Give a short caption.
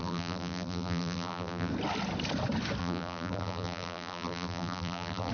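Wet fishing net being hauled in by hand over a small boat's side: irregular splashing and dripping water with the net rustling and knocking against the hull.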